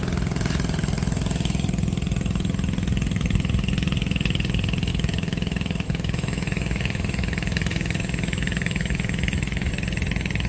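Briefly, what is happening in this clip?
An engine running steadily in the background, a continuous low drone.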